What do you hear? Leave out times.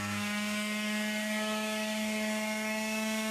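A few clicks.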